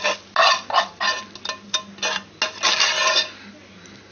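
Metal spoon scraping and knocking against a coated frying pan as food is scooped out onto toast, in a string of short scrapes with one longer scrape about three seconds in.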